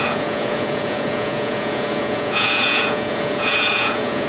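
High-speed 400 Hz water-cooled CNC spindle running on a VFD while being braked, which loads it and draws more current: a steady whine over a hiss, its higher tone dropping out and coming back a couple of times.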